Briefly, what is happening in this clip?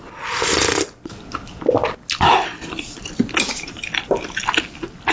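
Close-miked eating sounds.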